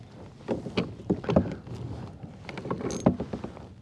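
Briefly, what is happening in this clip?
Irregular knocks and clicks from a spinning rod and reel being handled aboard a fishing kayak while a snagged line is worked free.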